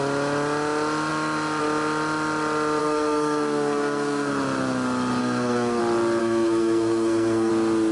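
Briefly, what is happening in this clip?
Portable fire pump engine running hard at high revs.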